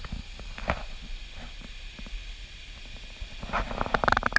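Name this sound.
water splashing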